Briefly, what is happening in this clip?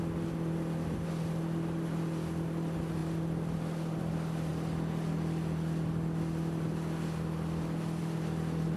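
Motorboat engine running at a steady cruise with a constant drone whose pitch shifts slightly a few times, over wind buffeting the microphone and the rush of water.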